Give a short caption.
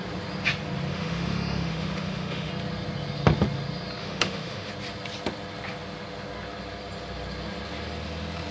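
Scattered sharp clicks and knocks of a plastic copier cartridge unit being handled, over a steady background hum.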